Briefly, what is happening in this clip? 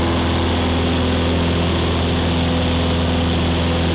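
Cessna 182's piston engine and propeller droning steadily in flight, heard inside the cabin.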